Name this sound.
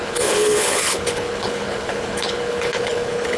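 cordless drill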